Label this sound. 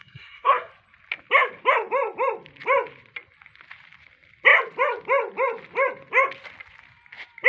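dog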